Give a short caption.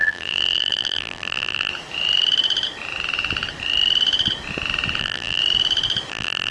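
Chorus of tree frogs.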